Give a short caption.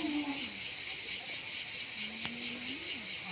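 Insects chirping in a steady, high-pitched, rapidly pulsing chorus.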